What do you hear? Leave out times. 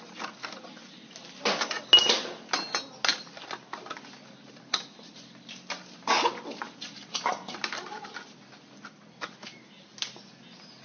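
Steel rebar being bent by hand into a stirrup ring with a pipe lever against steel pegs: irregular metal clanks, clinks and knocks.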